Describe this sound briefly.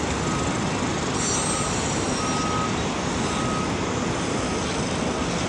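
Steady rushing noise of wind and road traffic heard from high above.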